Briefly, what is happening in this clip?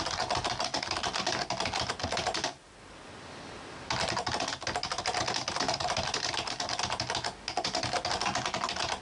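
Steady, fast typing on a computer keyboard: a dense stream of key clicks.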